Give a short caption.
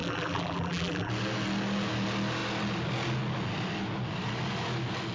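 Monster truck engines revving hard and running loud under an arena roof, the engine pitch rising and falling as the trucks accelerate over the dirt jumps.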